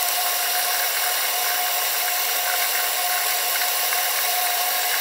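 Bathroom sink faucet running in a thin steady stream into the basin, with hands being washed under it. A steady tone sounds faintly under the hiss of the water.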